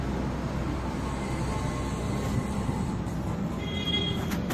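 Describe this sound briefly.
Steady low rumble of background noise.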